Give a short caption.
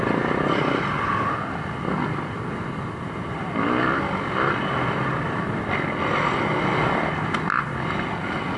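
Quad bikes and motorcycles riding slowly past one after another, their engines running and rising and falling in pitch.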